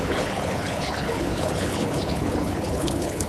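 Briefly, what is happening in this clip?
Water pouring in a steady stream from a watering can, splashing onto plants and a small dog.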